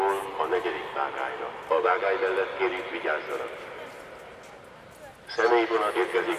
Budapest, Kerepesi út, Hungary - Keleti Railway Station - Interior Acoustics Pt. 03
A soundwalk inside the Keleti Railway Station highlighting the extraordinary architectural acoustics of this massive structure. This recordings were originally taken while waiting for the Budapest --> Belgrade night connection. Recorded using Zoom H2n field recorder using the Mid-Side microhone formation.